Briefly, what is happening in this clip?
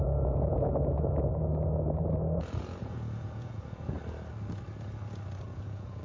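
Motorcycle engine running steadily as the bike rides a rough rocky dirt track, its note shifting with the throttle.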